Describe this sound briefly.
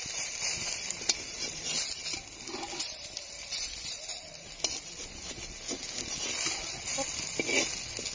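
Pumpkin-flower fritters frying in shallow oil in a metal karahi, a steady sizzle, with a metal spatula now and then scraping and knocking on the pan as the fritters are turned.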